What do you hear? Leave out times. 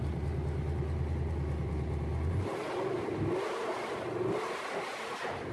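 355 small-block Chevy V8 with a solid roller cam, through a 3-inch X-pipe and Flowmaster 40 series mufflers, running at a steady idle.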